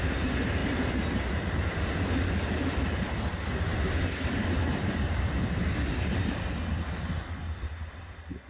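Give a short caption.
Enclosed car-carrier wagons of a long freight train rolling past close by, steel wheels running over the rails with a steady loud rumble.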